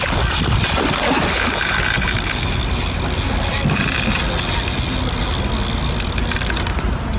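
Shimano Stella 14000 spinning reel's drag clicking steadily as a large tuna strips line from it, even with the drag set near fully locked.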